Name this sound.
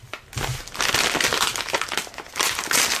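packaging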